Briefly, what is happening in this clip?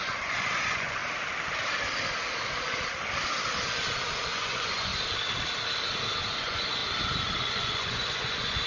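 Angle grinder with a sanding disc pressed against a spinning wooden workpiece on a wood lathe: a steady high whine over a continuous sanding hiss.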